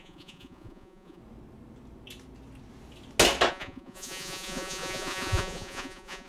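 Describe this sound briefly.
Eggs cracked one at a time on the rim of a small earthenware bowl: a few sharp taps spread out with quiet between them, the shells breaking and the eggs dropping into the bowl.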